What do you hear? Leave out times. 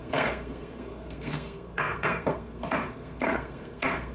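Chef's knife slicing a green bell pepper into thin strips on a wooden cutting board.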